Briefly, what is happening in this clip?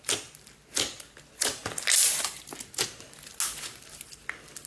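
Hands squeezing and poking glossy slime mixed from lipstick and makeup, giving irregular sticky clicks and crackling pops, with a few sharper pops standing out.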